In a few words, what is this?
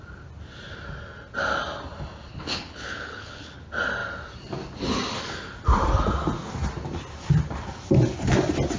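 breathing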